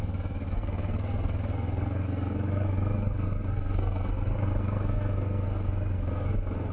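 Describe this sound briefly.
Motorcycle engine running with a steady note as the bike is ridden along a dirt trail.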